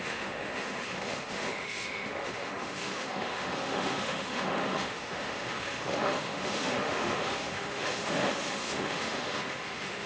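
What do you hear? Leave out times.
MagneGas2 fuel-gas cutting torch flame burning steadily on a piece of tungsten: a continuous hiss with crackling, swelling and easing a little in loudness.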